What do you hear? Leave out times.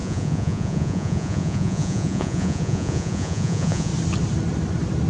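Steady low room hum with a soft even hiss, and a few faint clicks scattered through it.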